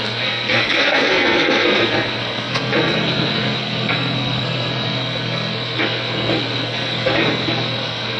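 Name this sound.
hum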